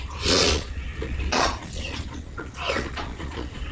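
Metal spoons clinking and scraping against bowls while two people eat, with eating noises in between; the loudest, a short noisy sound, comes about half a second in, and a sharp clink comes near the end.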